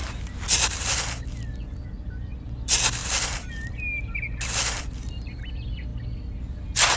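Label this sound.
trowel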